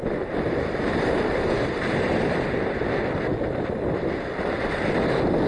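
Wind rushing over the camera microphone as a mountain bike rolls fast down a loose dirt and gravel trail, with tyre and trail rumble mixed in. It gets louder about half a second in, and again near the end as speed builds.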